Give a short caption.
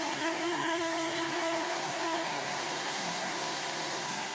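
Vacuum cleaner running steadily, a rush of air with a constant whine, as it sucks loose model railway ballast up through a 3D-printed ballast vacuum nozzle and hose run along the track.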